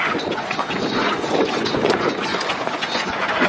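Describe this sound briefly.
Kick scooter wheels rolling fast over concrete paving: a steady rumble broken by frequent clicks and knocks, with wind on the microphone.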